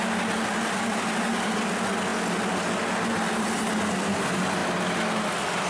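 Several Formula 4 single-seaters running at speed, their turbocharged four-cylinder engines blending into one steady engine note over a dense rush of noise.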